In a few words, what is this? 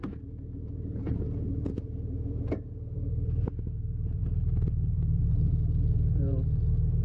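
car engine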